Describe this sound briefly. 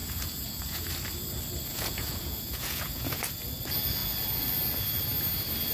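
Footsteps crunching through dry bamboo leaf litter, with frequent snaps and crackles of twigs and leaves, over a steady low rush and a constant high insect hum.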